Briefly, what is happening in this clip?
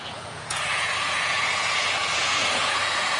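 Handheld torch flame hissing steadily.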